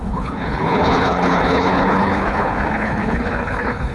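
Electric motor and propeller of a small RC Cessna 182 model plane throttling up with a rising whine about half a second in, then running steadily and fading as the plane rolls away on its takeoff run.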